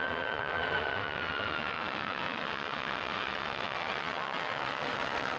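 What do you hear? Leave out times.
Air China Airbus A330-243's twin Rolls-Royce Trent 700 turbofans at approach power as the airliner passes on short final. It is a loud jet rumble carrying a whine that rises in pitch.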